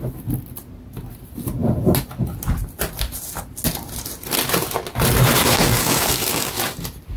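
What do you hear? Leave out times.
Hands handling thin laser-cut plywood sheets and crinkling plastic wrapping.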